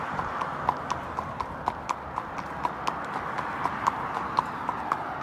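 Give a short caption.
Connemara pony's hooves clip-clopping on a tarmac road: a steady run of sharp hoofbeats as she is ridden along.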